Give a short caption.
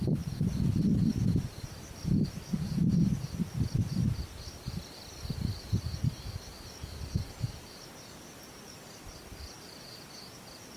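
Insects chirping in a steady, high, pulsing chorus.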